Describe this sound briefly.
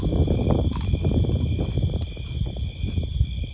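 Crickets chirping steadily, under close-up chewing and crunching of crispy fried catfish and fries.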